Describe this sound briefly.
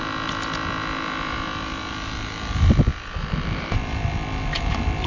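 A steady mechanical hum made of several fixed tones, like a small motor running.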